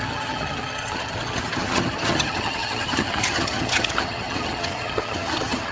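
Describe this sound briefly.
Indistinct voices talking in the background, over the whir of the small electric motors and gearboxes of radio-controlled scale semi trucks pulling heavy trailers.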